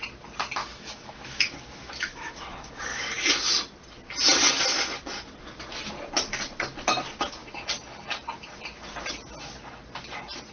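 Close-up eating sounds: chopsticks clicking against a paper cup and wet chewing of spicy braised chicken, with a louder rushing sound, a slurp or breath, about four and a half seconds in.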